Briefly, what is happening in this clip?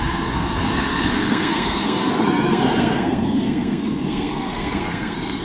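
Turbine engine of a radio-controlled King Cat model jet whining at a high pitch as the jet taxis.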